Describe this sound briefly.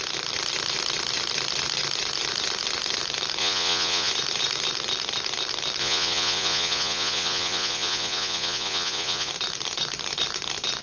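Six-cylinder Gatling-style Ringbom Stirling engine running fast, a steady, very rapid clicking from its displacers shuttling back and forth against the pistons.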